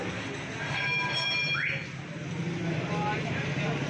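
A vehicle horn sounds for about a second, a steady high note, followed by a short rising tone. Underneath runs the low, steady sound of small engines in street traffic.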